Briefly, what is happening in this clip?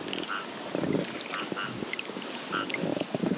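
Soft, irregular sloshing and splashing of river water as a gill net is worked from a small boat, over a steady high buzz of insects and frogs calling in short repeated chirps.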